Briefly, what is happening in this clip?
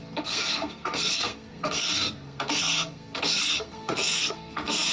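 No. 80 cabinet scraper pushed in repeated strokes along a wooden cane shaft, each stroke a short dry scrape as the blade lifts fine shavings.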